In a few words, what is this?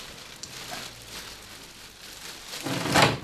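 plastic bag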